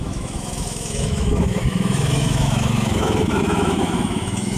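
Small single-cylinder Lifan 6.5 hp four-stroke engine of a Draxter off-road mini-bike running under way, the engine note swelling and rising a little about halfway through.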